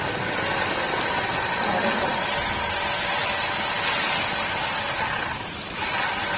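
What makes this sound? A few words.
RC car motor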